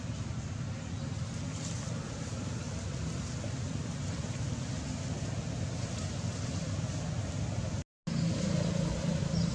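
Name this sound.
ambient noise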